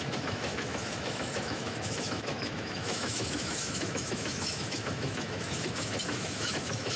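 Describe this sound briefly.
Loaded sugar cane bins of a two-foot-gauge cane tramway train rolling past, steel wheels clattering and clicking over the rail joints.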